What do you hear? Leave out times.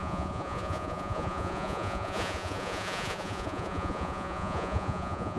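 Electric motor and propeller of a Senorita radio-controlled model airplane, running with a steady whine in flight, with a few sharp clicks.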